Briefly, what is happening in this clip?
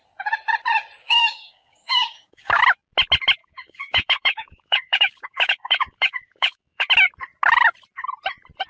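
Common moorhen calling over and over: a string of short, quick notes and longer calls.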